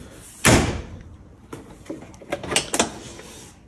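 A single sharp bang about two-thirds of a second in, followed by a few lighter clicks and knocks near the three-second mark.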